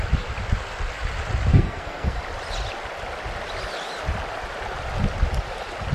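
River water flowing over a shallow, rocky bed: a steady wash of water noise, with uneven low rumbling underneath.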